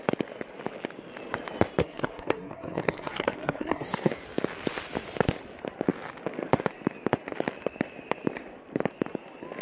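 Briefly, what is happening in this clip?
Many fireworks going off at once: a constant crackle of firecrackers and rocket bangs, with several whistling rockets falling in pitch.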